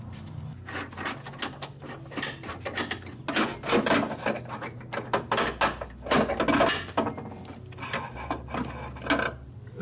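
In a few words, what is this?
metal tools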